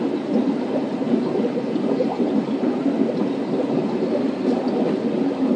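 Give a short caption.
Steady bubbling and trickling of aquarium water from air-driven sponge filters running in the tanks.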